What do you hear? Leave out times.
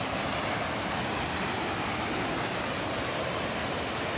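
Waterfall's falling water rushing steadily, an even, unbroken noise.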